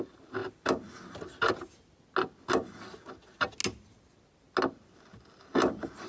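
Metal wrench working a bolt in a car's engine bay, giving about a dozen sharp metallic clicks and knocks at uneven intervals as the bolt is loosened.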